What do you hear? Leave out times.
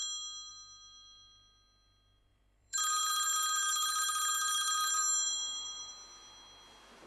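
A mobile phone ringing with a trilling, old-style bell ringtone.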